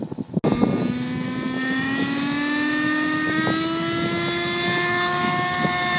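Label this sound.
model helicopter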